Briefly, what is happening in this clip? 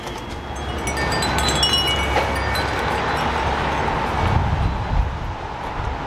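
Wind buffeting the microphone in uneven gusts over a steady wash of outdoor traffic noise.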